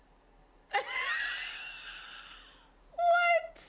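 A woman's delighted, high-pitched breathy squeal starting suddenly about half a second in and fading over about two seconds. A short, higher voiced squeal of laughter follows near the end.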